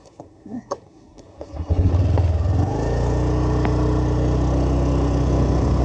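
Motorcycle engine, loud from about one and a half seconds in and then running steadily as the bike rides on; before that only a few faint clicks.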